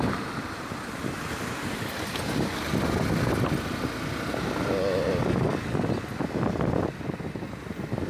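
Yamaha Factor 150 single-cylinder motorcycle riding at moderate speed in traffic. Its engine and road noise sound under irregular gusts of wind buffeting the helmet microphone.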